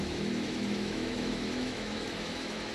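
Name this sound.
vehicle engine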